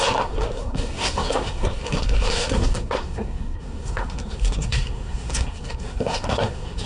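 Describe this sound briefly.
Trading cards and their packaging handled on a tabletop.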